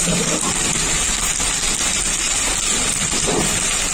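Masala-coated chicken pieces frying in oil in a clay pot: a steady sizzle with small crackles.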